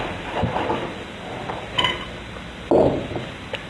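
Carrots being handled and cut with a kitchen knife on a cutting board beside a stainless steel pot: a few scattered knocks and light clinks, the loudest a single sharp knock about three seconds in.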